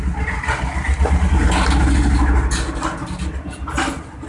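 Screwdriver work on the set screw of a tower fan blower's brass shaft coupling, being tightened onto the motor shaft: a low, uneven rumble that peaks about one and a half seconds in and then fades, with a couple of short clicks.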